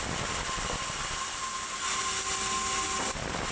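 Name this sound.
band saw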